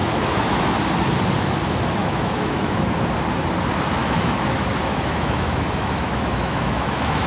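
Steady outdoor wind noise on the microphone, with a low, distant vehicle rumble underneath.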